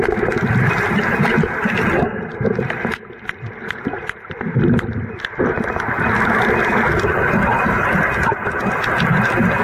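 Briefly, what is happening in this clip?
Muffled underwater sound from a camera held just under the surface while snorkeling.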